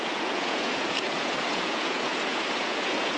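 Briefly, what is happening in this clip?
Mountain stream running over rocks: a steady, even rush of water, with a few faint clicks.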